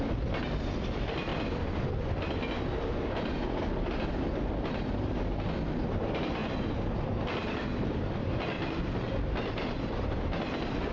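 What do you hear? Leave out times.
Double-stack intermodal freight train rolling past close by, its steel wheels running over the rails in a loud, steady rumble broken by rapid, irregular clacking.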